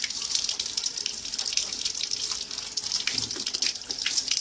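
Water running from a wall tap and splashing over a small rubber balloon and hands held in the stream, a steady hiss broken by constant splashing.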